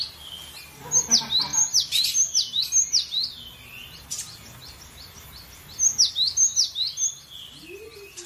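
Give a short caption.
Cinereous tit (glatik batu) singing.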